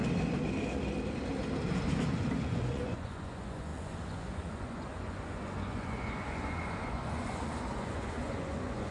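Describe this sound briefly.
Metre-gauge electric trains running on the station tracks close by, with steady wheel and running noise.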